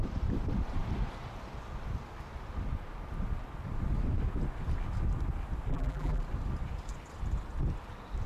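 Wind buffeting the microphone outdoors: an irregular, gusty low rumble that swells and fades.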